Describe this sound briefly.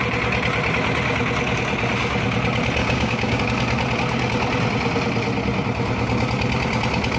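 Diesel engine of a lift concrete mixer machine running steadily under load, with a rapid, even beat of firing strokes.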